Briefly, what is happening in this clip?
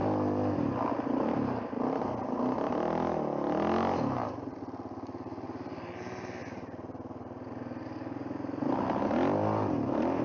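Quad bike (ATV) engine revving up and down while riding off-road, its pitch climbing and falling with each blip of the throttle.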